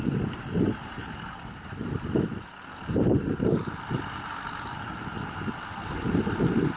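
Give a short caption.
Kubota M6040SU tractor's diesel engine running steadily under load while pulling a cultivator through dry field soil.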